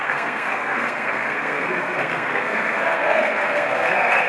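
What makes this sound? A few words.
applause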